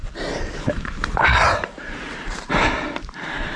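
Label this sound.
breathing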